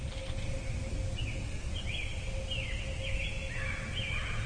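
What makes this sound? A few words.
wild turkey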